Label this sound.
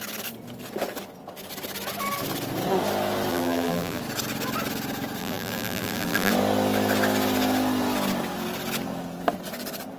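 sandpaper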